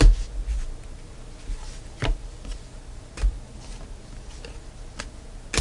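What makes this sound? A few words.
trading cards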